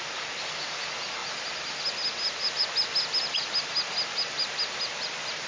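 A small bird calling a long run of short high notes, about five a second, swelling to its loudest about two and a half seconds in and then fading away, with one sharp louder note in the middle, over a steady outdoor hiss.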